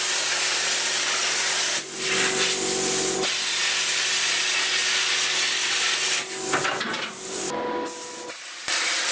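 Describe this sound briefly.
Plasma cutter cutting steel plate: a loud, steady hiss of the air-plasma arc that breaks off briefly a few times between cuts.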